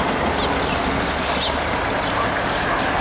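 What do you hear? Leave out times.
A truck's engine running steadily as the truck creeps forward and turns slowly.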